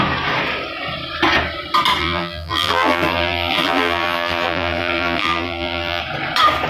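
Metal ladle scraping and clinking against the inside of an aluminium pressure cooker while chopped vegetables are stirred, with irregular sharp knocks of metal on metal.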